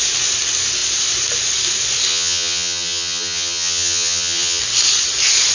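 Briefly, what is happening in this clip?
Sliced steak sizzling in olive oil in a cast-iron skillet, with a steady hiss. A wooden spatula now and then scrapes and knocks against the pan as the pieces are turned.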